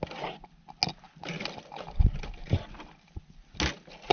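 Irregular clicks, knocks and rustling of camp cooking gear being handled while dehydrated bean flakes are mixed with water, with sharp knocks about a second in and again near the end.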